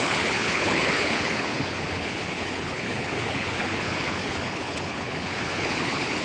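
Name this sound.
ocean waves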